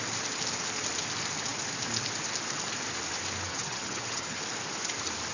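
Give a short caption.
Heavy rain falling steadily in a thunderstorm.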